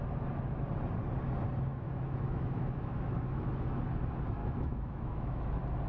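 Steady road and engine drone heard inside a pickup truck's cabin while cruising at freeway speed, with a strong low hum.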